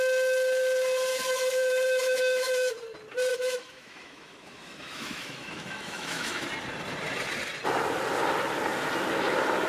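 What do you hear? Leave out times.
Steam locomotive whistles from an approaching doubleheaded steam train: one long blast.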